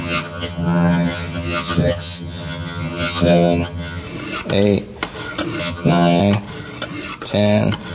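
Lansky guided hone being drawn stroke after stroke along a clamped steel knife edge, a dry rasping scrape, while sharpening the second side at the 20-degree angle. Short low voiced sounds come about once a second over it, a man counting the strokes under his breath.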